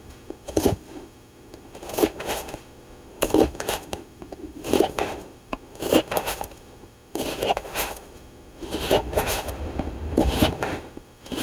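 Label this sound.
carving knife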